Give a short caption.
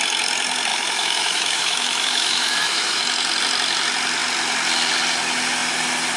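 Long-tail boat engines, big car-type engines on long propeller shafts, running steadily as the boats pass close by, with water rushing along their hulls.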